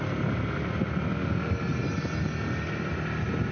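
Steady riding noise of a motorcycle on the move: the engine running evenly along with road and wind noise.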